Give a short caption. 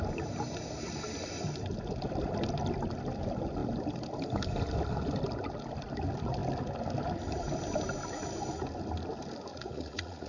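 Underwater bubbling and gurgling of a scuba diver's exhaled air.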